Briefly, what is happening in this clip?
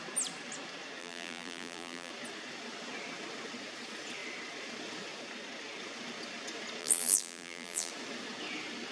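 Outdoor forest ambience.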